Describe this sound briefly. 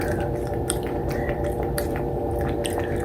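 Domestic cat lapping water from a glass fishbowl: a faint, irregular run of small wet ticks over a low steady hum.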